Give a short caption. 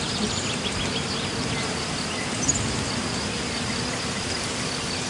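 Summer meadow ambience: a steady high insect drone with a few short bird chirps.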